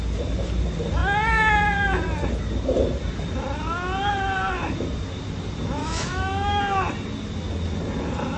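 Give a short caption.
Cats mating.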